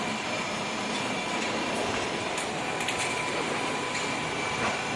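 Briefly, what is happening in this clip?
Steel rail roll forming machine running: a steady mechanical drone from the drive and forming rollers with several held tones in it, broken by occasional sharp knocks.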